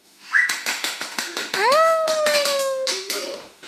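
A little girl's voice: a short high squeal, then a drawn-out vocal note that slides up, holds while sinking slightly, and ends on a brief lower note, with a rapid run of sharp taps and knocks throughout as she moves about on the sofa.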